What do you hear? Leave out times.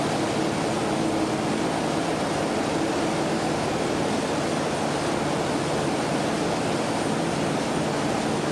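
Caterpillar 3412E V12 diesel engines of a high-speed passenger ferry running steadily at speed, under the loud rush of the churning wake.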